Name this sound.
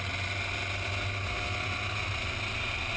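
kart engine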